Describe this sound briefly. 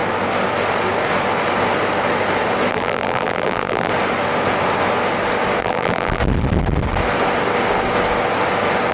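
Steady rushing background noise of a hall.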